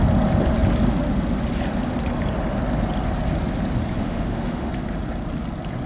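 Wind buffeting the microphone as a fluttering low rumble that eases off over the few seconds, over a faint steady drone. A single faint click comes near the end.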